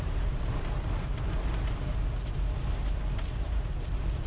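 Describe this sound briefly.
Steady low rumble of road and engine noise from a vehicle driving along a highway, heard from inside the cabin.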